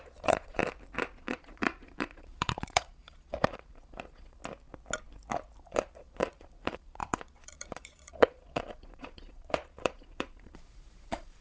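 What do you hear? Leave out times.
Close-miked biting and chewing of dry chalk pieces: a dense, irregular run of sharp crunches, one bite after another.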